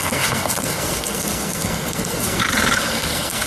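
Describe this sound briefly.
Quarter Horse/Paint cross gelding trotting under saddle on grass.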